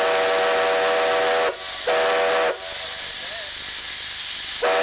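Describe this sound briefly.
A multi-note chime steam whistle on a steam traction engine blowing a chord, with steam hissing throughout.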